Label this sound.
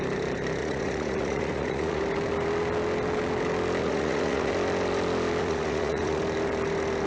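go-kart engine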